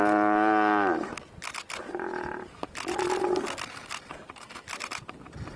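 Cape buffalo bellowing in distress under attack by lions: one long, loud bellow that drops in pitch at its end, then two shorter calls about a second apart. Scuffling and knocks follow in the second half.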